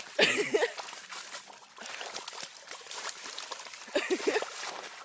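Kelpie wading through a muddy, clay-filled water hole, its movement sloshing and splashing the water, with water trickling and dribbling.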